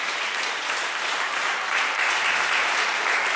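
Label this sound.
applause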